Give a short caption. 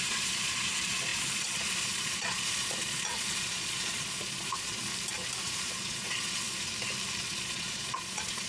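Vegetables frying and sizzling in a pan over a gas canister stove, with a fork stirring and clinking against the pan.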